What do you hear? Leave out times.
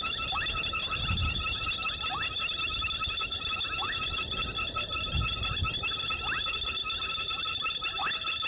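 Frogs calling in a night chorus.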